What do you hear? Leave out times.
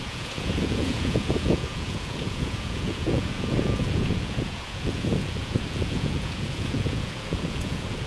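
Heavy wind blowing in gusts: a low, surging rumble over a steady higher hiss.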